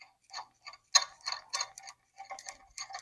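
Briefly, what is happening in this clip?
Hand tools on a pit bike's engine.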